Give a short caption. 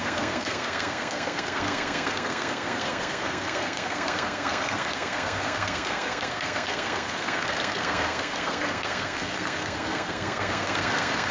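Heavy rain falling steadily: a dense, even hiss with scattered sharper ticks of drops striking nearby surfaces.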